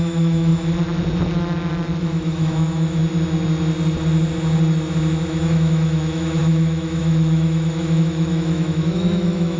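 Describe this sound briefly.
3DR X8 multirotor's motors and propellers humming steadily, close up from on board, in a blend of several pitches.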